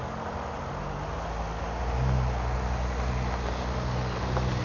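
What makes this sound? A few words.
van engine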